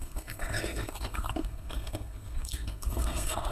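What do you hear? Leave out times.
Close-miked chewing and crunching as raw young jengkol beans and rice with sambal are eaten by hand.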